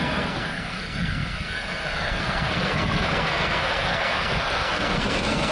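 Small waves washing up a pebble beach and drawing back, with wind buffeting the microphone; the surf swells louder near the end.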